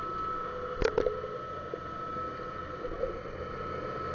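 Underwater recording of a boat's engine hum carried through the water: a steady drone with two constant tones, muffled by the camera housing. A sharp knock comes about a second in.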